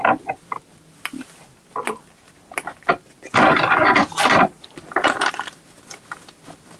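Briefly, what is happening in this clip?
A sheet of thin patterned paper handled and torn by hand to trim its edge: short, irregular bursts of crackly rustling and ripping.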